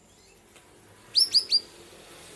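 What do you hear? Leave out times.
Siri-siri songbird singing.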